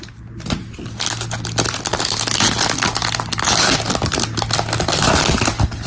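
A 2023 Topps Series 1 trading card pack's foil wrapper crinkling and tearing as it is ripped open, a run of dense crackling starting about a second in.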